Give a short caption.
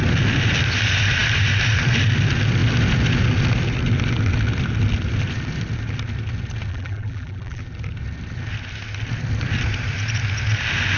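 Wind rushing over the camera's microphone under an open parachute canopy, rising and falling.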